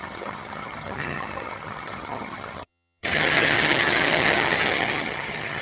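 Shallow creek water running steadily over rocks. The sound cuts out completely for a moment about halfway through, then comes back louder.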